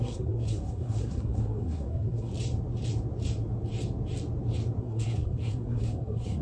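Carbon CX safety razor with a Nacet blade scraping through lathered stubble in short, even strokes, about three a second, over a steady low hum.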